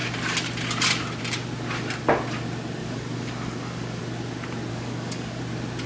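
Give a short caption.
Knife scraping and clicking against aluminium foil and a metal baking sheet, with foil crinkling, as the blade is worked under the membrane on the back of a rack of pork ribs.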